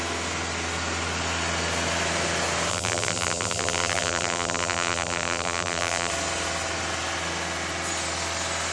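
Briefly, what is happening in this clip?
Cook's AC-3667T band sawmill running with a steady mechanical hum.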